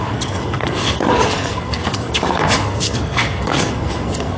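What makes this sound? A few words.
tennis racket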